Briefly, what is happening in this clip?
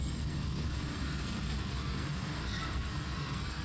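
Steady rumble of road traffic.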